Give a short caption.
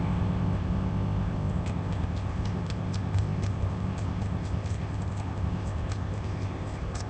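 Rabbit chewing lettuce, making quick, irregular crisp clicks over a steady low hum.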